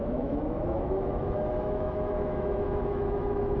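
Electric drive motors of a Fountaine Pajot Saba 50 catamaran whining as the throttle is pushed forward. The pitch rises over about the first second, then holds nearly steady, over a low rumble.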